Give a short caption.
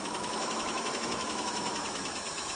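The 266 V8 of a 1963 International C120 pickup catches on a cold start after years sitting, fed on gas poured down the carburettor.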